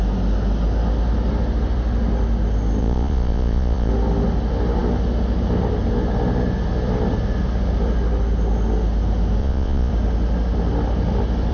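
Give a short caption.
Cabin noise of a DHC-6-300 Twin Otter floatplane slowing on the water after touchdown: the steady drone of its Pratt & Whitney PT6A-27 turboprop engines and propellers, with a high turbine whine wavering in pitch.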